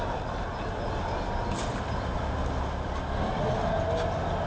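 Low, steady rumble of railway machinery, with a steady hum setting in about three seconds in and a few light clicks.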